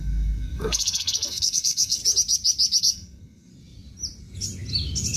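A flamboyan songbird singing a fast run of about a dozen sharp, evenly repeated high notes, about seven a second. After a short pause and a few single notes, a second rapid run begins near the end.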